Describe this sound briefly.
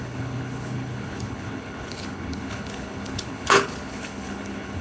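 Brown wrapping tape being peeled and torn off a new motorcycle exhaust header pipe, with crinkling of the loose wrapping. Several sharp clicks and knocks of the metal pipe and parts on the table are scattered through.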